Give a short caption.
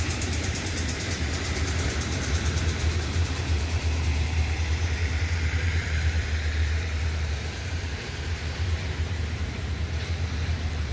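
Diesel-electric locomotive (SRT GE No. 4025) running at low speed as it approaches and passes close by, its engine a steady low drone.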